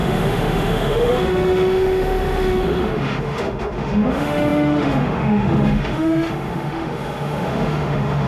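Case W20E wheel loader's diesel engine running under load, heard from the operator's seat, as the bucket cuts and lifts soil. Several rising-and-falling squeals come from the machine in the middle.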